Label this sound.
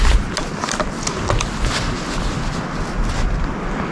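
rustling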